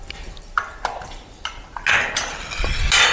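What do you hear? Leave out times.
A cordless circular saw knocking and rattling against a slotted 3-inch PVC holder and a chrome wire shelf as it is hung.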